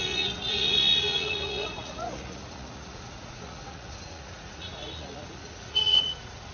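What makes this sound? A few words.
car horn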